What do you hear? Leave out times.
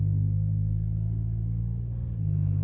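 Buick Grand National's turbocharged V6 running, heard from inside the cabin.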